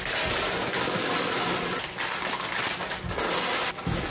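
Plastic bags of Lego Technic pieces being opened and emptied: crinkling plastic and small plastic parts rattling out in a pile, in uneven surges with little clicks.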